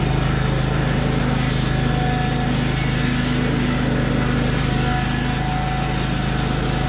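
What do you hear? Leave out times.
Lucas Mill 618 swing-blade sawmill, driven by its 18 hp Vanguard V-twin engine, running steadily under load as the circular blade rips a board along a lodgepole pine log.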